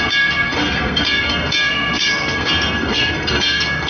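Bridge warning bell at a Chicago bascule bridge gate, struck about twice a second in a steady ringing clang while the barrier arms come down across the roadway before the bridge lifts.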